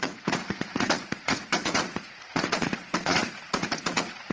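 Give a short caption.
Many rifles firing along a firing line.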